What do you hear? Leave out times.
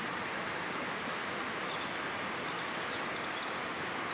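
Steady rushing of a nearby stream, an even noise with a few faint short clicks.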